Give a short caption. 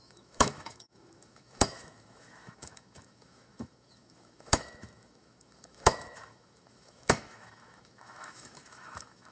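Cold Steel Special Forces shovel's sharpened thick steel blade chopping a very dead, dry branch.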